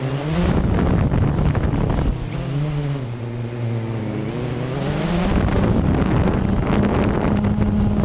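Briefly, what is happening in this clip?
Blade 350 QX quadcopter's four brushless motors and propellers buzzing, heard from the onboard camera. The pitch drops and climbs again several times as the throttle changes.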